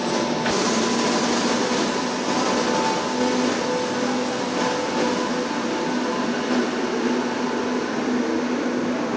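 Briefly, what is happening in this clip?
Madrid Metro 2000A-series electric train moving slowly along the platform: a steady rumbling hiss of the running train with a steady whine from its motors, getting gradually quieter.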